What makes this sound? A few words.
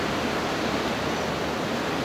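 ocean surf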